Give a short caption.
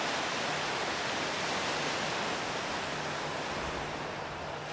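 Waves washing onto a sandy beach.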